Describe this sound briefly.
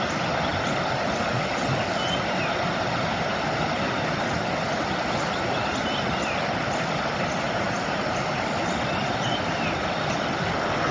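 Steady rushing of a rainforest river.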